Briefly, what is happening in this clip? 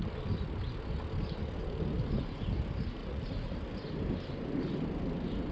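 Wind rushing over the microphone of a moving bicycle, mixed with street noise.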